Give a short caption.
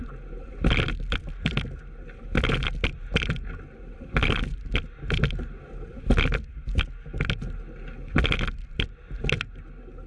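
Racing shell being sculled at a steady hard pace.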